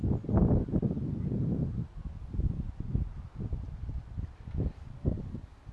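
Wind buffeting the camera microphone outdoors: uneven low rumbling gusts.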